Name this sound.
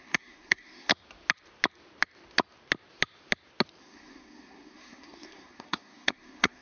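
hatchet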